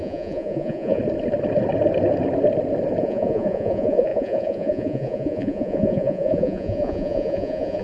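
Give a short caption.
Muffled underwater noise picked up through a camera's waterproof housing: a steady rushing rumble of water with gurgling, swelling and easing slowly.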